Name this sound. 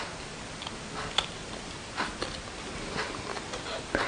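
scissors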